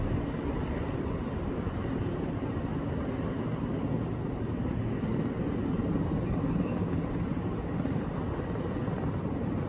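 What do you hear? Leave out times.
Helicopter heard from a distance, its rotor and engine making a steady low drone while it flies slowly with a load slung on long lines.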